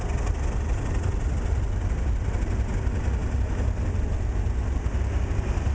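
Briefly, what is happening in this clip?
Class 37 diesel-electric locomotive's English Electric V12 engine running with a deep, steady rumble as the test train draws alongside and passes close.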